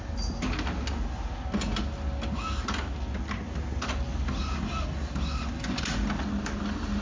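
Home printer printing and feeding a sheet of paper out: irregular clicks and mechanical whirring from its paper feed and print mechanism over a low steady hum.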